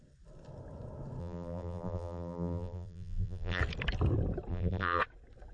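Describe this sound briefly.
Underwater sound picked up by a diving camera.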